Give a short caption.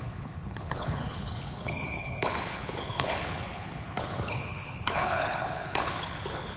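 Badminton rally.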